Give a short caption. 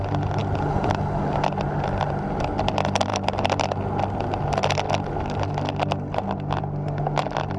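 Ride noise from a bicycle-mounted camera: steady road rumble and wind, with frequent rattling clicks and knocks as the bike runs over the rough lane surface.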